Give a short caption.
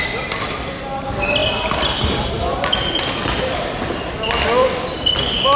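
Badminton doubles rally in a large echoing sports hall: repeated sharp racket strikes on the shuttlecock and short squeaks of court shoes on the wooden floor, over background voices.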